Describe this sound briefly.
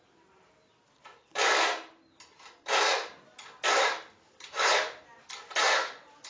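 Steel file rasping across the teeth of a Peugeot rip saw clamped in a vise, sharpening it with two strokes per tooth.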